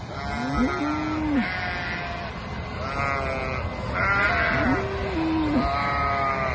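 Sheep bleating: a string of repeated, partly overlapping calls from several animals, some higher and some lower in pitch.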